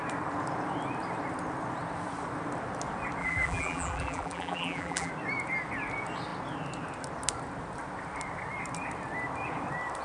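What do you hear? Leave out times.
Small birds chirping in short bursts, with a few sharp crackles now and then from a smouldering brush fire, over a steady outdoor background hiss.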